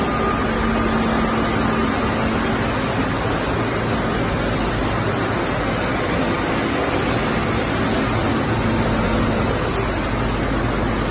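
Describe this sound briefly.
Machinery of a PET bottle washing and drying line running steadily: a dense rushing noise from the motors, dryer and screw conveyor, with a low motor hum.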